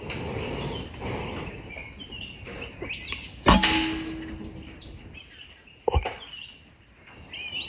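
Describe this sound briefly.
A steady chorus of insects with bird chirps.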